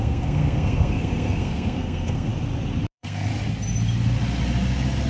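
Motor vehicle engines running near the crossing, a steady low rumble of traffic. It drops out completely for a moment about three seconds in.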